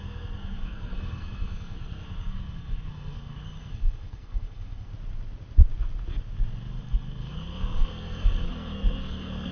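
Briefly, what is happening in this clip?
ATV engine running through deep mud.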